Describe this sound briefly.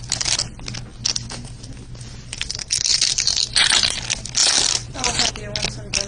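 Foil wrappers of 2020 Topps Stadium Club Chrome baseball card packs being torn open and crinkled by hand, in repeated spells of crackling with sharp clicks. Faint voices can be heard under it.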